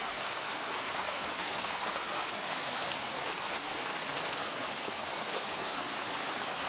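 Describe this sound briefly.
Muddy floodwater rushing down a stony track, a steady loud rush of churning water.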